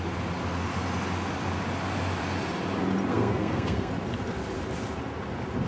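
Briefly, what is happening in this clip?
Street traffic.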